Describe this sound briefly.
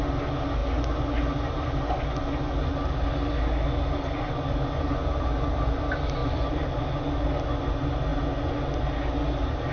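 Steady low rumble and hum, unchanging throughout.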